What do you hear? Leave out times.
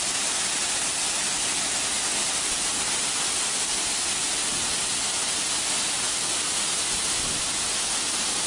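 Waterfall pouring down a rock face close by: a loud, steady rush of falling water.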